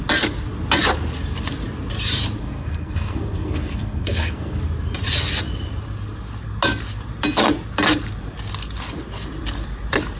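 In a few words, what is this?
skimmer and wok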